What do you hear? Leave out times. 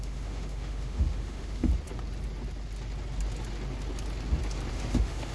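Steady rain falling, an even hiss broken by a few dull low thumps.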